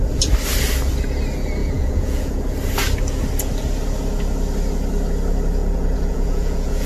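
Mercedes-Benz Sprinter 519 CDI diesel engine idling steadily, heard as a low rumble from inside the cabin, with a couple of faint clicks.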